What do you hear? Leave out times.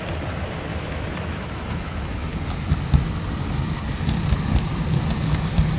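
HO-scale double-stack model train running along the track.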